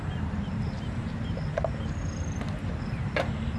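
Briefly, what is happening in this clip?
Outdoor rural ambience: small birds chirping now and then over a low steady rumble. Two short sharp knocks.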